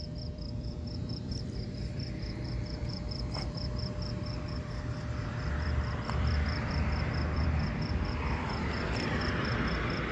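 A cricket chirping steadily, its high chirps evenly repeated without a break. About halfway through, a broad hiss of background noise with a low rumble grows louder under it.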